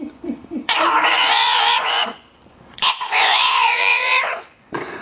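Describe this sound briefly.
A bulldog puppy vocalizing in a series of drawn-out, wavering calls.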